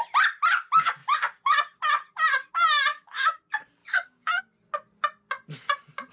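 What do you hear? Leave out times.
A boy laughing hard.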